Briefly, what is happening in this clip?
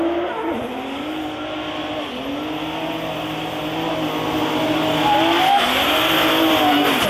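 Mercedes diesel drift car's engine revving hard, its pitch rising and falling over a haze of tyre noise.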